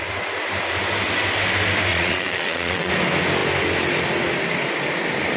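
Street traffic: a steady wash of vehicle noise that swells about a second in and then holds.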